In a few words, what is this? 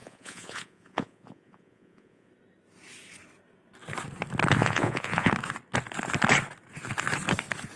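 paper packaging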